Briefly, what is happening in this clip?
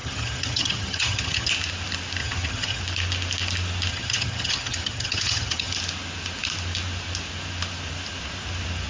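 Canola oil poured from a plastic bottle into a stainless steel pot.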